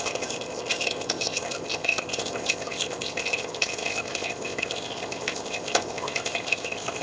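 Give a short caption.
Water dripping and trickling in an aquarium over a steady hum.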